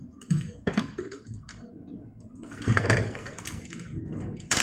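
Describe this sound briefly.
Kitchen handling: knocks and clicks as a glass blender jar is opened and soft orange food chunks are dropped into it.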